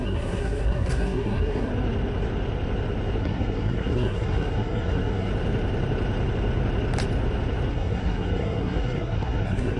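Steady low rumble of a semi-truck's idling engine heard inside its cab, with a few faint clicks.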